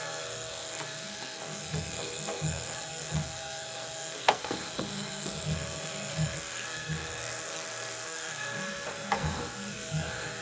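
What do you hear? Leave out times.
Andis five-speed electric dog clipper running steadily, shaving the hair of a small dog's hind leg, with a few short sharp clicks along the way.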